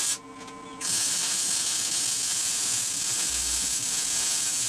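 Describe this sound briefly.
Electric arc welding on the steel beam.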